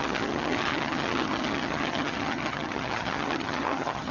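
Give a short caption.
Steady rush of wind on the microphone mixed with road and engine noise from riding a motorcycle in city traffic.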